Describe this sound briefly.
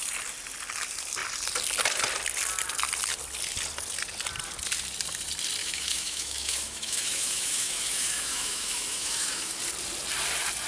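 Water from a hose nozzle hissing and splattering as the spray strikes a folding bicycle and the wet asphalt around it.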